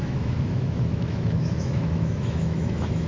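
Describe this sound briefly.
Large diesel generator set, judged to be about 100 kVA, running steadily with a constant low hum.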